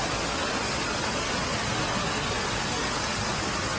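Steady rushing hiss of water running down a street fountain.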